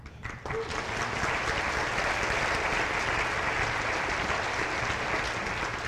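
Audience applauding, starting about half a second in and holding steady.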